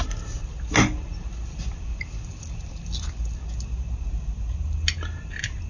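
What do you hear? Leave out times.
Scattered metallic clinks and knocks as turbocharger parts and small bolts are handled and set down on a workbench, with a few sharper knocks.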